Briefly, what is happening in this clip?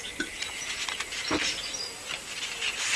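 Handling knocks on a forklift lead-acid battery pack as a bulb hydrometer is lifted out of a cell and laid on the cell tops. There are three sharp clicks or knocks.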